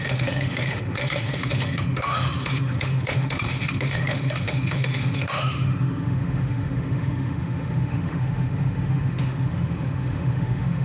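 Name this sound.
whisk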